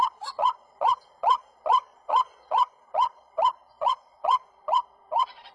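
A bird calling over and over, a short upward-rising honking note about two and a half times a second, over a steady high drone.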